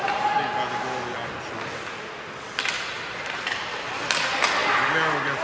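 Ice hockey play on the rink: skates scraping the ice and sticks and puck clacking, with sharp knocks about two and a half seconds in and twice more near the end. A distant shout rises about four and a half seconds in.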